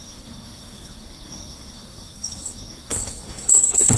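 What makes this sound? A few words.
insects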